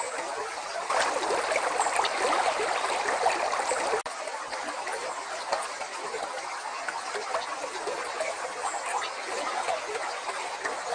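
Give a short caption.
Shallow river water running steadily over a stony bed, a continuous rushing babble.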